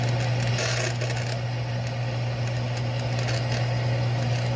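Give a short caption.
Metal lathe drilling into a spinning metal puck with a drill bit in the tailstock chuck.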